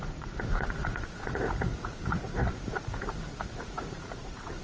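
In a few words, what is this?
horse hooves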